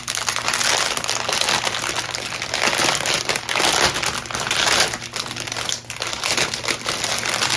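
Clear plastic wrapping around a bundle of diamond-painting drill bags crinkling and crackling as hands squeeze and turn it, in irregular bursts of rustle. A sharp crackle about four seconds in is the loudest moment.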